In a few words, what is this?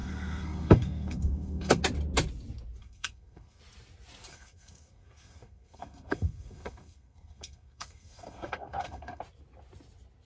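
van engine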